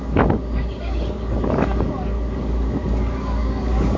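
Small car ferry's engine running at a steady pitch during the crossing, with wind buffeting the microphone.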